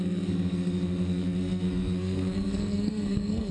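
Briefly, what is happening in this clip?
RC quadcopter's electric motors and propellers buzzing steadily, heard close up from the GoPro mounted on the craft.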